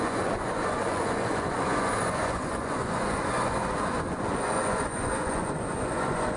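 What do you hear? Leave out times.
Sandvik TH430 underground haul truck's diesel engine running as the truck drives and turns, a loud steady engine drone whose pitch shifts as it goes, with a thin high whine above it.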